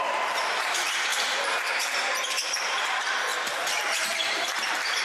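Basketball dribbled on a hardwood gym floor, a series of thumps over a steady din of crowd chatter.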